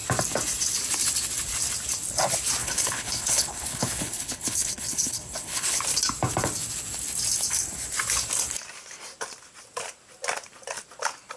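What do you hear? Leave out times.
Seasoning shaker shaken over raw shrimp in a stainless steel bowl.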